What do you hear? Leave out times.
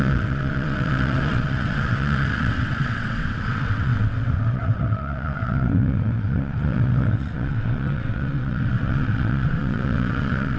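BMW E36 Compact's V8 engine running hard through a drift run, heard from a camera on the bonnet.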